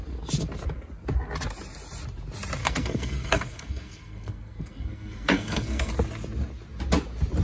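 Scattered light clicks and knocks, a second or more apart, from hands handling audio cables and trim while routing RCA leads through a car, over a low steady background.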